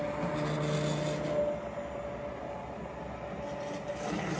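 Handheld immersion blender running steadily, its motor whining with a constant pitch as the blade purées roasted tomatoes into soup.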